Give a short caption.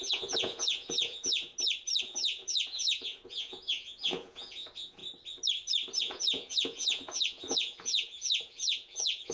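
Day-old chicks peeping.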